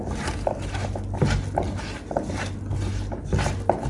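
A hand rubbing wet masala paste over whole tomatoes, onions and pieces of carrot and capsicum in a pot: soft squelching broken by short knocks of vegetables against the pot, about two a second. A steady low hum runs underneath.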